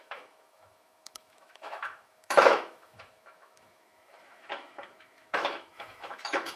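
Small metal hardware being handled, such as washers and nuts: scattered light clinks and rattles, with one louder clack about two seconds in and a run of clicks near the end.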